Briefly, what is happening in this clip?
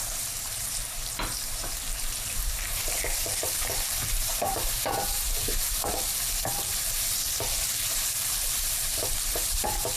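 Onions and raisins frying in oil in a skillet, with a steady sizzle.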